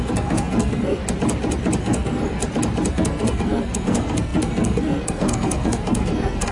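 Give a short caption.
Automatic PVC label dripping machine running: a steady mechanical hum from its motors as the multi-needle dispensing heads move over the mould, with many small sharp ticks in quick succession.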